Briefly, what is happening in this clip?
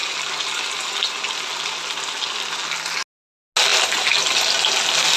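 Marinated chicken pieces frying in coconut oil in a pan: a steady sizzle with crackling pops.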